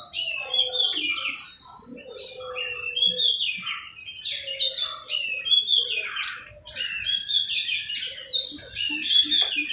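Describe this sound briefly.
Small birds chirping over and over in short calls.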